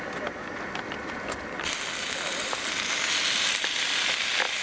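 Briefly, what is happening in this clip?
Marinated spicy chicken (dak-galbi) sizzling on a hot griddle pan.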